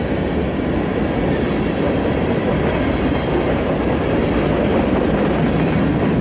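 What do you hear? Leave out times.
Freight train cars, covered hoppers and tank cars, rolling past close by: a loud, steady rumble of steel wheels on rail.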